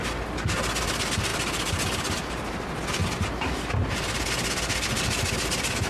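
Gum-rubber sanding-belt cleaning block rubbed back and forth over a wooden drum shell, a scrubbing sound as it erases pencil marks, with a few soft knocks.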